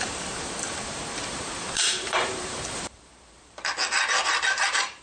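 Bolt cutters snap through once, a sharp crack with a smaller click just after. From about three and a half seconds in, a hacksaw cuts a small part in rapid, even scraping strokes.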